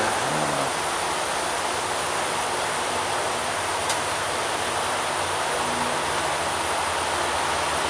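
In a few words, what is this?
insects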